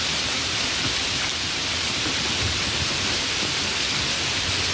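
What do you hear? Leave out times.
Steady, even hiss like falling rain.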